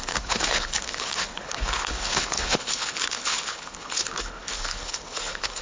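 Thin dry wood shavings crinkling and crackling as gloved hands push them into the split centre of a Swedish torch log, with many irregular small snaps and clicks.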